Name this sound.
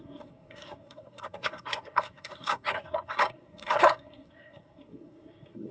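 rocks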